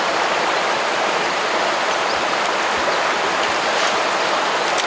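River water flowing steadily past a wader standing in the current: a continuous, even rush of moving water.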